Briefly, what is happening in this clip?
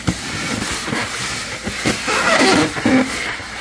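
Hands and long stiletto nails rubbing, squeezing and scratching the skin of a large inflated latex balloon.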